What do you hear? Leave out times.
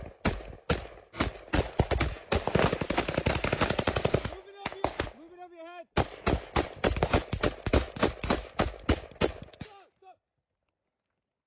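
Loud automatic rifle fire, the covering fire for a fighting withdrawal.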